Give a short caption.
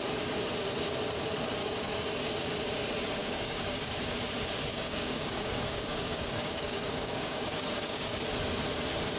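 Jet aircraft engines running steadily: a loud, even roar with a high-pitched whine.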